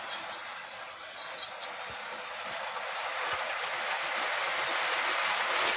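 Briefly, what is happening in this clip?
A model railway train running on its track.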